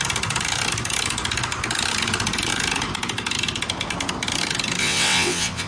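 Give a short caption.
Socket ratchet clicking in quick runs of pawl clicks with short pauses between strokes as it works on a dirt bike's rear axle nut.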